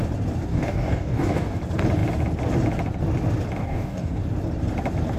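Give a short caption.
MAN articulated city bus running, heard from the driver's cab.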